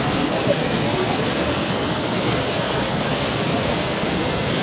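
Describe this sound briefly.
Jungle stream flowing over rocks: a steady, even wash of running water.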